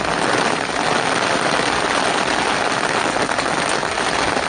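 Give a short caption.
Steady rain falling, an even, continuous hiss.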